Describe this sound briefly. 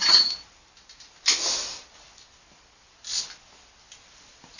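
Irregular sharp metallic clinks and rattles of small door hardware, screws and hand tools being handled.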